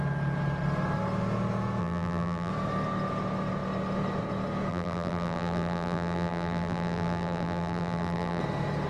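Side-by-side UTV engine running steadily while driving along a paved road, heard from inside the open cab, with a few fainter steady higher tones above the low engine note.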